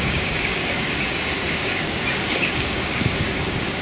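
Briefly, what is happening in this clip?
Wind buffeting the microphone outdoors, a steady rumbling noise.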